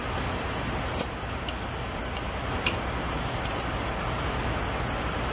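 Steady low rumble of truck engines, with a few brief hisses of air as a semi-trailer tire is aired up at the valve stem.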